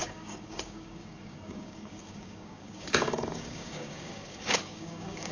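Clear plastic shrink-wrap being slit with a utility knife and peeled off a cardboard phone box. A few light clicks and scratches at first, then a loud crackling crinkle of the film about three seconds in, and another sharp crackle about four and a half seconds in.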